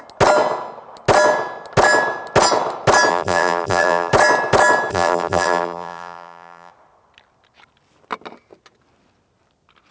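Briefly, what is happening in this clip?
Rapid 9mm shots from a Glock 19 pistol, each answered by the ringing clang of a struck steel target. Two fast strings of about fifteen shots each.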